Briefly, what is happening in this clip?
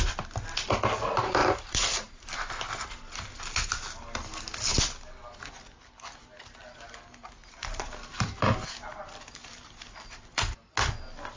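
A parcel's packing tape and plastic wrapping being cut with scissors and torn open by hand: irregular tearing and crinkling rustles with scattered sharp snips and clicks.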